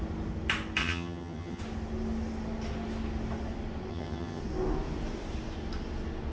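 Steady low hum and rumble, broken about half a second in by two quick clicks from the bathroom door's handle and latch.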